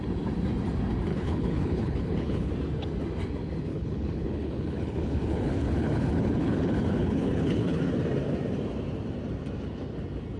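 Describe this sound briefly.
Cars of a mixed freight train rolling past.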